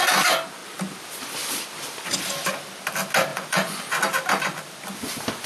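Plastic cable tie pulled tight through its ratchet lock: a fast run of even clicks, about seven or eight a second, that stops under half a second in. Faint handling and rubbing follow.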